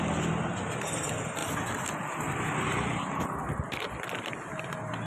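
Street traffic noise with a steady engine hum, and a sharp click about three and a half seconds in.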